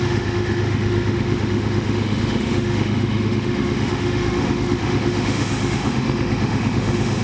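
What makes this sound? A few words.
train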